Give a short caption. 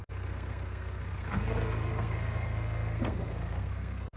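JCB 3DX backhoe loader's diesel engine running, growing louder and heavier at times as the hydraulic arm and buckets are worked, with a few short clanks.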